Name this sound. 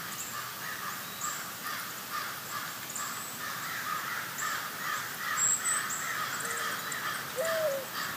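crow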